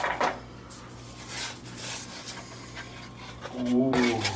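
Cardboard packaging being handled and slid open, with sharp rustling clicks at the start and a soft scraping about two seconds in. Near the end comes a short hummed voice sound.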